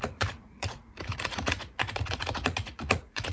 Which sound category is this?
Sound effects > Other mechanisms, engines, machines